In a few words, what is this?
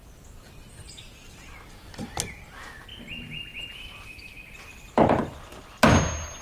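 hammer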